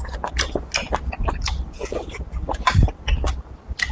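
Close-miked chewing of a mouthful of stewed lamb: a string of short wet clicks and smacks from the mouth, with one louder knock about three seconds in.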